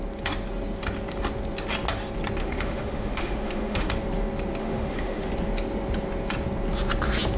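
Irregular small clicks and scrapes of a tool prying and bending open the sheet-metal locking tabs on the metal frame of a VW instrument cluster.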